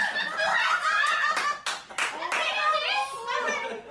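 Several people laughing and exclaiming loudly in high voices, with a few sharp hand claps about two seconds in.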